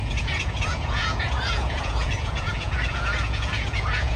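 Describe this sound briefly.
Chorus of many waterbirds calling at once from a crowded nesting colony: short calls overlapping without a break, over a steady low rumble.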